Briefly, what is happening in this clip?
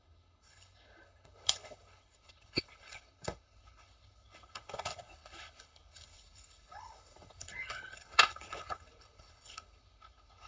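Cardstock being handled on a work surface: paper rustling and sliding, with scattered light taps and clicks.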